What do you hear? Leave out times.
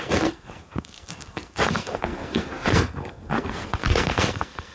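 Footsteps on a wooden floor with irregular knocks and rustles.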